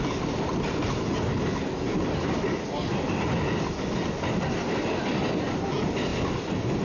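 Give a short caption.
Inside a 1985 R62A New York subway car running at speed through a tunnel: a steady, loud rumble of wheels on rail and running gear, with scattered clacks over the rail joints.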